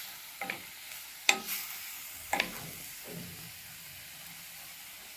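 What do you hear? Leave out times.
Minced chicken frying in oil in a pan, sizzling.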